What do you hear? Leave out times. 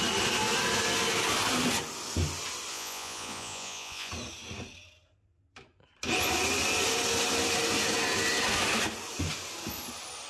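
Portable bandsaw cutting sheet-metal channel, three runs: the motor spins up, the blade rasps steadily through the metal, and the saw winds down with a falling whine each time the cut ends.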